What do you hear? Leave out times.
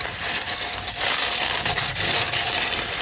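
Granular bonsai soil poured from a plastic bottle into a bonsai pot.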